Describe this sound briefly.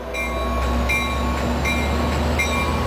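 Amtrak F59PHI diesel locomotive arriving slowly.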